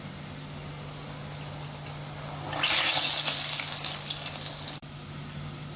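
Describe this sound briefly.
Medu vada of soaked urad dal batter dropped by hand into hot oil.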